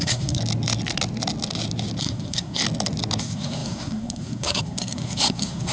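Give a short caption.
Scissors cutting paper by hand, with short, irregular snips and blade clicks.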